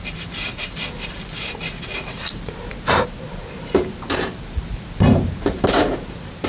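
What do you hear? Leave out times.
Sandpaper wrapped on a wood dowel rasping against the inside of a small engine-mount ring, sanding off the ring's inner lip. It starts as quick scratchy strokes.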